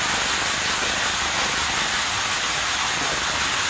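Steady faint hiss of room tone with no distinct sounds in it.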